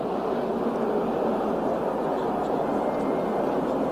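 NASCAR stock car's V8 engine running at full speed, heard from a track-level on-board camera as a steady drone mixed with wind noise.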